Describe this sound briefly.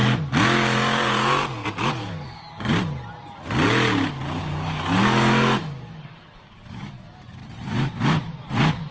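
Monster truck engine revving hard in repeated short bursts, its pitch climbing and dropping again and again as the throttle is blipped.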